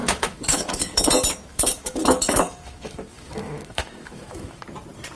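Tableware clinking: a quick cluster of sharp clinks of cutlery, dishes and glass over the first couple of seconds, then a single click about four seconds in.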